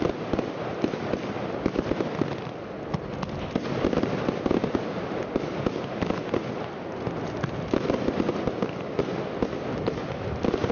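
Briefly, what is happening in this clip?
Professional fireworks display: a continuous barrage of shell bursts, with sharp bangs and a dense rapid crackle of many small reports throughout.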